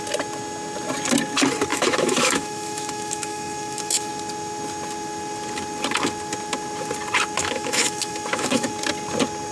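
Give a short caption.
Scattered knocks, clunks and scraping from the black plastic sled of an Otter X-Over ice-fishing shanty and its fittings being handled and shifted, over a steady hum.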